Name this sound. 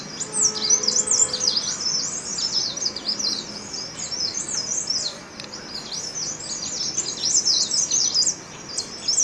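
bird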